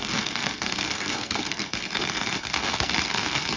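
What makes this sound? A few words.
fireworks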